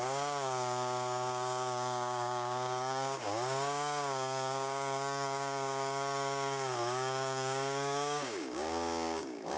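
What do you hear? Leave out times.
Two-stroke chainsaw engine.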